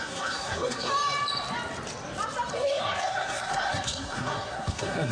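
A handball bouncing on an indoor court, with players' and spectators' voices in the background of a sports hall.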